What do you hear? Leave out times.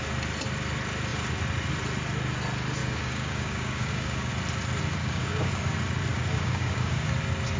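A small engine runs steadily with an even, low hum.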